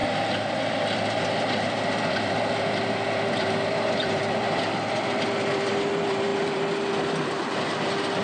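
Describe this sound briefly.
AGCO RT120 tractor running steadily under load, driving a New Holland 570 small square baler through its PTO as the baler picks up and bales wheat straw; the engine and baler machinery run together without a break.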